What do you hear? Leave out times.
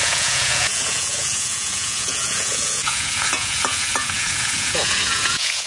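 Pieces of magur (walking catfish) sizzling steadily as they fry in hot mustard oil in a metal wok. A metal spatula clicks against the pan a few times as the pieces are turned and lifted out.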